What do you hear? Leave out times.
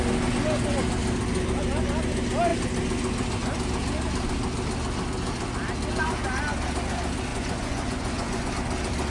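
Tractor-driven sorghum thresher running steadily under load, a loud constant low hum of the engine and threshing drum while grain is delivered. People's voices call out now and then over the machine.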